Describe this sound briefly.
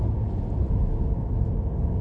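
Steady low rumble of a car driving, heard from inside the cabin: tyre and engine noise on a snow-covered road.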